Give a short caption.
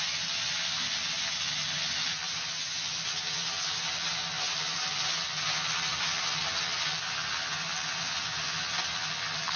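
Pork-wrapped vegetable rolls sizzling in oil in a frying pan.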